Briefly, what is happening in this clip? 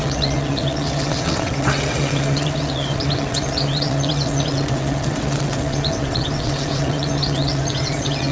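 Small birds singing and chirping.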